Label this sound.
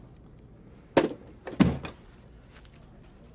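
knocks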